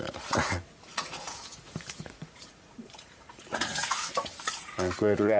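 Spoons and fingers clinking and scraping on stainless steel plates and bowls during a meal, in scattered light clicks. A brief pitched voiced sound comes in near the end and is the loudest thing.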